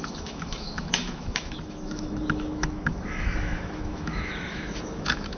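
Pigeons pecking at food on a bird table: scattered sharp taps of beaks on the tray, the loudest about a second, a second and a half and five seconds in. Another bird calls twice in the background, about three and four seconds in.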